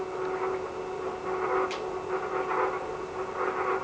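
Stepper motors driving the joints of a 3D-printed robot arm: a steady hum under whirring that swells and fades as the axes move, with one short tick about two seconds in.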